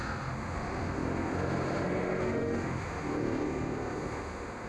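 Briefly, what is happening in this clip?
Motor vehicle engine running, with a steady low rumble.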